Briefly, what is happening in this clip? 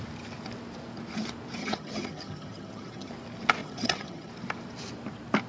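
Wooden stick stirring thick meat bait in a plastic bucket, making irregular knocks and clicks against the bucket.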